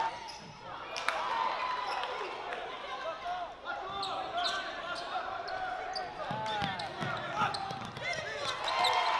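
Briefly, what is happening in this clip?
Basketball game in a gym: players and spectators calling out over one another, with a basketball bouncing on the hardwood floor.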